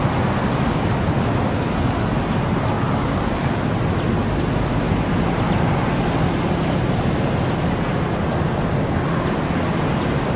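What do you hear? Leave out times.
Steady outdoor background noise: a low rumble with a hiss above it, steady throughout.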